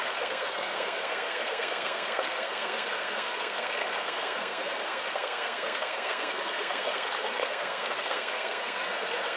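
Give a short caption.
Rushing, gurgling water of a karst stream in spring flood, running fast over stones.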